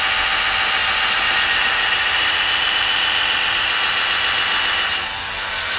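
Radio-controlled hydraulic scale model Caterpillar 14M motor grader running: a steady, high electric whine from its hydraulic pump and drive motors. The whine eases for about a second near the end, then comes back.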